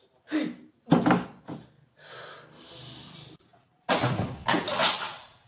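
A young man groaning and breathing hard in frustration, without words: two short outbursts near the start, a fainter breathy stretch, then a louder, longer cry about three and a half seconds in.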